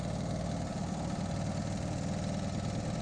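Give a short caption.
Pneumatic impact wrench hammering on a rusted truck-frame bolt.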